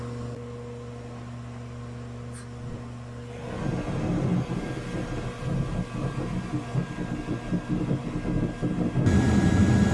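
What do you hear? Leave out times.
A steady electric fan hum.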